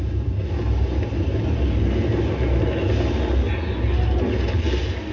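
A low, steady rumble with a rushing noise over it, from the TV episode's soundtrack.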